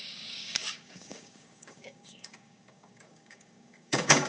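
Handling and movement noise: a brief rustle, scattered small clicks and taps, then a short loud clatter near the end.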